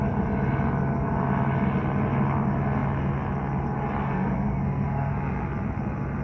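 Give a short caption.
Police helicopter overhead, its rotor and engine making a steady low drone.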